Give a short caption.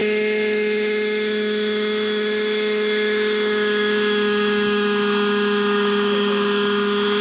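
Hirobo Shuttle radio-controlled helicopter's glow-fuel engine and rotor spooling up.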